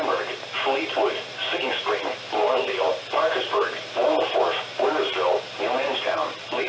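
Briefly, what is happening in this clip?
Automated NOAA Weather Radio voice reading a severe thunderstorm warning over a weather radio's small speaker, thin and cut off in the highs.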